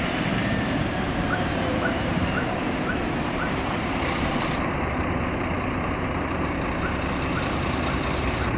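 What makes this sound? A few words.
bus engine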